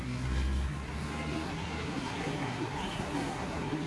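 Low steady rumble of a car engine running at low speed, briefly louder about half a second in.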